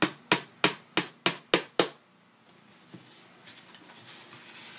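Seven quick hammer taps, about three a second, fixing a plastic cable clip to the wooden side of a birdhouse, then faint handling of the wooden box.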